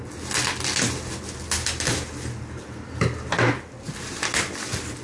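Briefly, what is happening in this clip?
Black plastic bubble-wrap packaging being cut with scissors and pulled off a cardboard box: irregular crinkling, rustling and crackling.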